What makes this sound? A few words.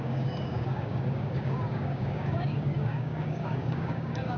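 race car engine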